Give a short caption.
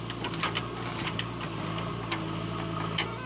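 JCB 3DX backhoe loader's diesel engine running steadily under hydraulic load while the backhoe digs and swings, with scattered sharp clanks and knocks from the bucket and arm.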